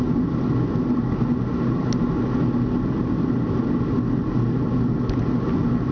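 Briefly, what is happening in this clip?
A motor vehicle's engine running at a steady speed, a constant hum over road and wind noise, with a few brief hissy gusts early on.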